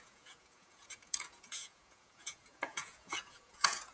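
Paper handling: a scattering of short rustles and small taps as hands press and roll a glued paper cone.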